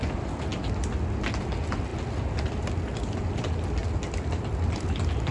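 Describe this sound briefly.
Outdoor ambience in a wet snowfall.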